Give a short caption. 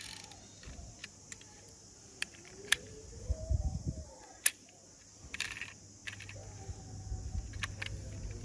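Toy cars being handled: scattered light clicks and clacks of small plastic and metal parts knocking together, over a steady low hum.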